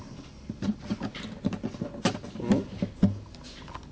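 Irregular small clicks and taps of fingers handling the saddle in the bridge slot of a flamenco guitar.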